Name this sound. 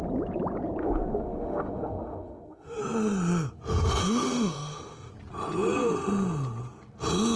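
wheezing breath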